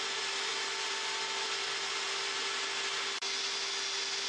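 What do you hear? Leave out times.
Homemade CNC router's spindle motor running steadily with one held tone while its bit carves a board, together with the rushing of the dust-extraction vacuum drawing through the hose at the bit.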